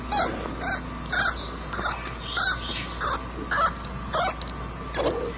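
Baby rabbit screaming in distress: a string of about nine short, harsh cries, one every two-thirds of a second or so.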